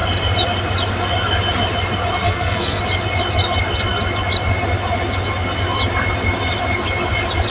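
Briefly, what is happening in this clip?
A heavy engine running steadily: a low rumble with a thin, steady high whine over it, and short high chirps scattered through.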